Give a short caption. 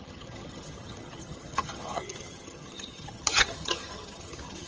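Perforated metal skimmer stirring chicken pieces cooking in their juices in a large aluminium pot. It scrapes and clinks against the pot several times over a steady sizzle.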